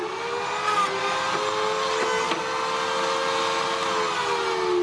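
Electric pocket-hole machine running: a steady motor whine as its cutter spins and the handle is pushed forward to cut a pocket hole in a board. The pitch begins to sink near the end.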